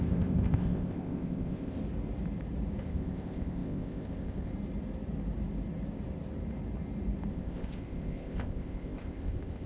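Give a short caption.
Inside the cabin of an Airbus A320 taxiing: a steady low rumble from the idling twin jet engines and the rolling wheels, with a constant hum running through it.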